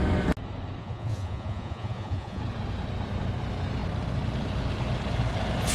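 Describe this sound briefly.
Western Star tri-axle dump truck's diesel engine running.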